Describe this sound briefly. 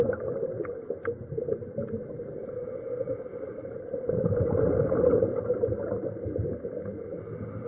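A scuba diver breathing through a regulator, heard underwater.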